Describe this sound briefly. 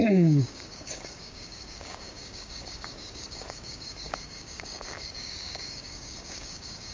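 A steady, high-pitched chorus of insects chirring without a break.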